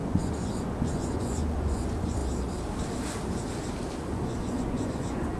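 Marker pen writing on a whiteboard: faint scratching strokes as a word is written out, with a light click near the end.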